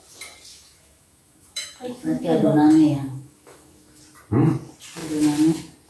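A single sharp clink about one and a half seconds in, then short wordless voice sounds, murmurs and hums, from people eating.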